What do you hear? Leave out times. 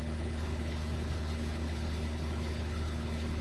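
Van's RV-7 single-engine light aircraft in cruise flight, its piston engine and propeller giving a steady low drone heard inside the cockpit, with no change in pitch or level.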